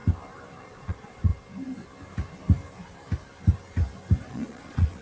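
A stylus tapping and knocking on a tablet screen while digits are handwritten: a run of soft, dull knocks at an uneven two or three a second.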